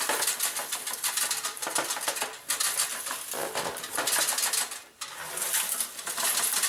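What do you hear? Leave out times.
An electric toaster being shaken upside down, loose crumbs and its metal innards rattling and clattering in bursts.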